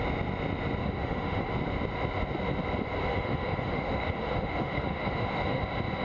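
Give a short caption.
Motorcycle riding at speed, heard from a camera mounted on the bike: steady wind rush and road noise over the engine, whose note rises a little as the bike gathers speed from about 40 to 55 mph.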